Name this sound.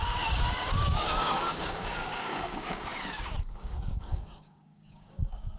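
RC car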